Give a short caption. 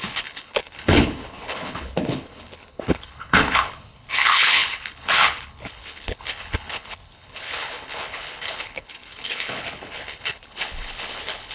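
Clothes, plastic bottles and fabric pouches being handled and packed into a soft-lined suitcase: irregular rustling, crinkling and scraping.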